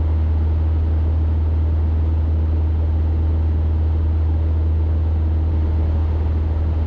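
Cessna 172K's four-cylinder engine and propeller running steadily in level flight, heard inside the cabin as a constant deep hum with an even hiss of airflow over it.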